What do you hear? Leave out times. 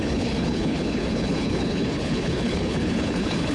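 A freight train of empty tank cars rolling past steadily, its steel wheels running on the rails.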